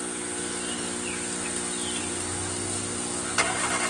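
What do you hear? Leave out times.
Cotton candy machine running with a steady hum while its spinning head throws sugar floss into the bowl.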